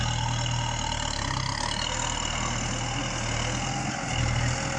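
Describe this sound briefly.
Farm tractor's diesel engine running steadily under load as it pulls a disc plough through the soil, its note shifting slightly now and then.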